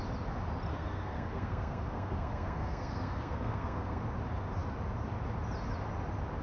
Soundscapes > Urban
Peaceful Summer Nightfall in a Quiet St Petersburg Neighborhood
Запись сделана рядом с 539 школой СПб, 25.07.2025 на Zoom IQ7 Residential area, recorded on July 25th, 2025 using ZOOM IQ7
Saint-Petersburg, Summer, Evening, Street, Russia, City, Kids, Traffic, Dogs